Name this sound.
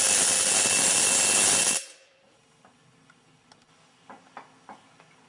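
Tesla coil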